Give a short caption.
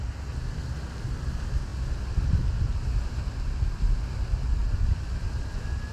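Wind buffeting the microphone.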